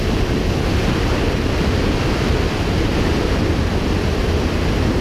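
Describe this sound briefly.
Loud, steady rush of wind buffeting a camera microphone mounted outside a glider's canopy in flight, heavy in the low end.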